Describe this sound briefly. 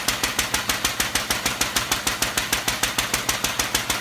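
Lister Junior single-cylinder stationary engine running steadily under its own power, with a rapid, even exhaust beat.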